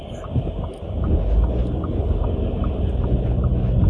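Car interior noise as the car creeps forward in first gear: a low engine and road rumble that grows louder about a second in. A faint regular tick sounds about two and a half times a second.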